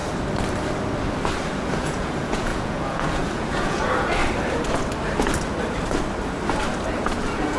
grey and cold spring monday, walking the streets ... passers-by wearing audible clothing